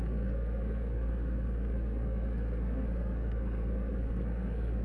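A car driving along a road, heard from inside its cabin: a steady, loud low rumble of engine and road noise.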